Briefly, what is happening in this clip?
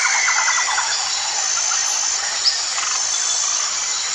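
Forest ambience of insects and birds: a steady, high insect buzz that pulses evenly.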